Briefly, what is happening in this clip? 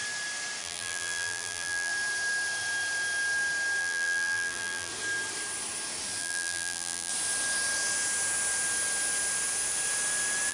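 JetJoe 1400 model jet turbine running at speed with a steady high whine over a hiss.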